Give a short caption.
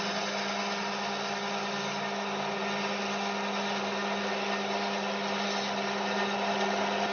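Electric power tool motor running steadily in a woodshop, with a constant hum under a hissing, whirring noise.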